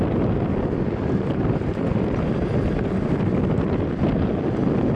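Boeing 767-200ER's two jet engines running at low taxi power as the airliner rolls slowly onto the runway: a steady low noise, with wind on the microphone.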